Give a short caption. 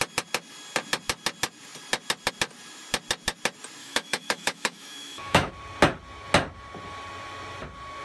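Hand hammer striking red-hot rebar on a small cast-iron anvil.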